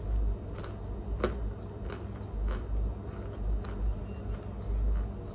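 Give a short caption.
Chewing a mouthful of raw Argo cornstarch chunks: soft, scattered crunching clicks over irregular low thuds of the jaw working.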